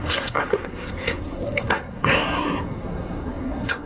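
Small plastic clicks and taps from pushing the oil filter drain funnel into the cap of the filter housing under the truck, with a short rushing noise about two seconds in.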